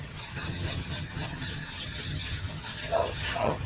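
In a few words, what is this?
paper rubbing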